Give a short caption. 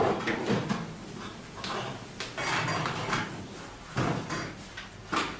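Knocks and clatter of hard objects being handled and set down, irregular.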